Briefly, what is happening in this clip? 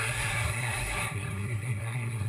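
Kia Picanto race car's engine working hard, its pitch climbing again and again as it accelerates through the gears.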